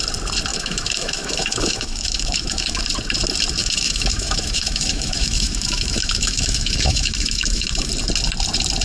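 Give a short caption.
Underwater sound of the sea picked up by a submerged camera: a continuous watery rush crowded with small crackling clicks.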